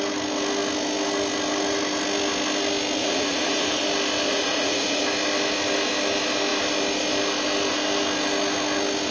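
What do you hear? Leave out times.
FERM bench grinder with felt polishing wheels running with a steady electric hum while an industrial robot holds a small metal part against the spinning wheel.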